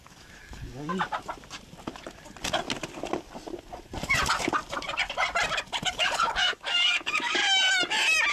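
Chickens squawking and clucking as they are chased and caught, getting louder and busier from about three and a half seconds in, with quick wavering squawks near the end.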